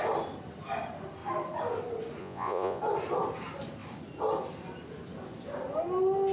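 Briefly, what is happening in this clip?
Dog barking and yipping in short, separate calls.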